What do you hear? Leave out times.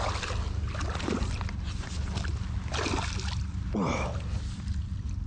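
Water sloshing and splashing in short, irregular bursts as a fishing landing net is pushed into and moved through the shallow margin.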